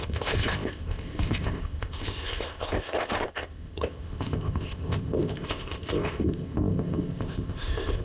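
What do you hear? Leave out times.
Plastic circuit-board housing of a front-loading washer being handled and worked into place: irregular plastic clicks, knocks and scrapes against the machine's frame.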